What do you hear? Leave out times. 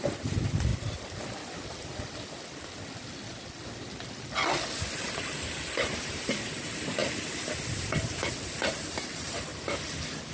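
Garlic fried rice sizzling steadily in a large metal wok over a wood fire.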